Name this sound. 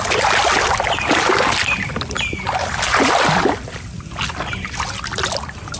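wading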